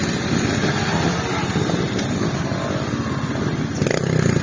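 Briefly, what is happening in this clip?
Trial motorcycle engines running and revving as riders tackle a steep wooded section.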